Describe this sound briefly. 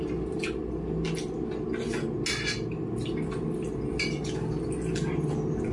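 Steel spoon clicking and scraping against a stainless steel plate as rice and curry are mixed and scooped, with wet mouth sounds of chewing.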